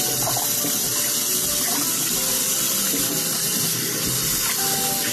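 Kitchen tap running steadily into a stainless steel pot of cut okra in the sink, water splashing as the okra is rinsed.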